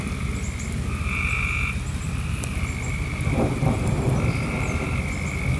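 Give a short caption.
Frogs calling.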